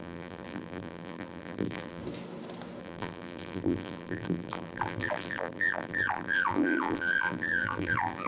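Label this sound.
puppy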